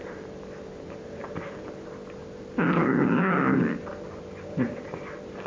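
Cat growling and mewing while eating raw chicken: one call of about a second, roughly three seconds in, then a brief low call near the end.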